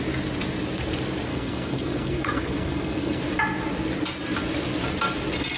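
Eggs and rice frying on a hibachi steel flat-top griddle, a steady sizzle. From about two seconds in come several sharp metal clinks of the chef's utensils against the griddle.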